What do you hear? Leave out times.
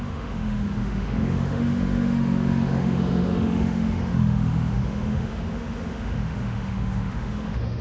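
A road vehicle's engine running with a steady low rumble.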